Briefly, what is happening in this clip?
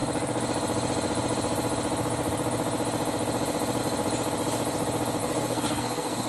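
An engine running steadily at idle, an even hum with a fast regular throb.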